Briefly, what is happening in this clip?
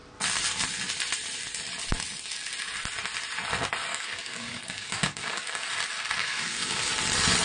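Stick-welding arc from an inverter arc welder burning an electrode on galvanized and rusty steel.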